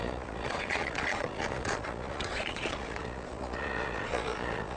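A model railcar's cardboard-and-plastic display box being handled, with a quick cluster of sharp clicks and rustles from about a second in, then quieter handling.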